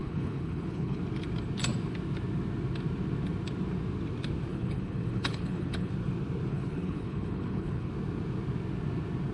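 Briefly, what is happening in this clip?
A steady low rumble of shop background noise, with scattered light metallic clicks and taps as rocker-assembly parts are handled and set into place on the engine's cylinder head.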